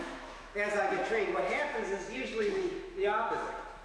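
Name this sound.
water splashing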